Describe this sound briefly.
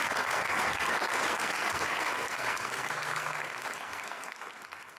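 Live theatre audience applauding.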